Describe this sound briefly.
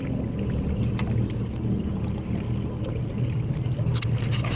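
Small boat's motor running with a steady low hum as the boat moves along.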